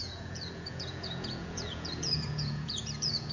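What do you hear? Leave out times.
Many small birds chirping together in a steady chorus of quick, falling chirps that overlap one another, over a faint low steady hum.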